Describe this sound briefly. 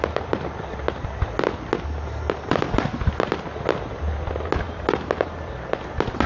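Starmine fireworks barrage.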